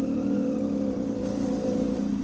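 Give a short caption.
Motorcycle engine and exhaust running at a steady cruising pitch under a low wind rumble.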